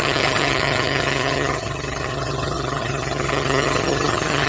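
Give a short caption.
Minibike's small engine running at part throttle while riding.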